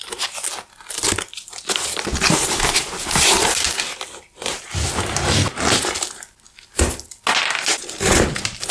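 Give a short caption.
Irregular crinkling, crunching and scraping handling noises in short strokes with brief pauses.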